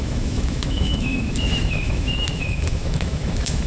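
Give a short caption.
Wood campfire crackling, with sharp irregular pops over a steady low rumble.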